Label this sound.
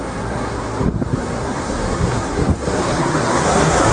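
road traffic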